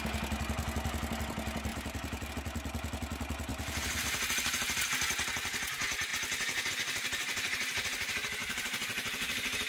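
JAWA 500 OHV's half-litre single-cylinder overhead-valve engine running at a steady idle, a rapid even beat of firing pulses with mechanical clatter. About three and a half seconds in, the sound turns thinner and more clattery.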